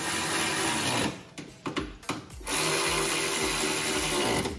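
Power driver running a bolt into the tractor's side bracket in two runs, the first about a second long and the second about two seconds, with a short pause between.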